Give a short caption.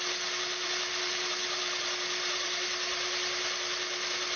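Power drill running steadily as its bit grinds into a glass bottle under a stream of cooling water: a constant motor whine over the hiss of pouring water and grinding glass.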